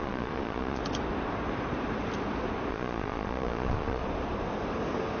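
Steady road traffic noise with a faint hum and a brief low thump about three and a half seconds in.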